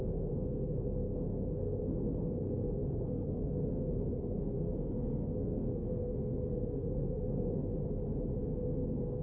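Airbus A321neo cabin noise in flight: a loud, steady, low drone of engines and airflow heard at a window seat beside the engine, with a steady hum running through it.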